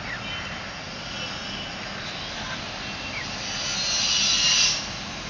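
Steady outdoor background rumble with a few faint, short bird chirps. About three and a half seconds in, a louder hiss builds for about a second and then cuts off sharply.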